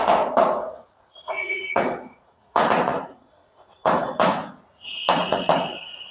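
Chalk writing on a blackboard: a run of short scratchy strokes and taps, with a thin high squeak from the chalk about a second in and a longer one from about four and a half seconds in.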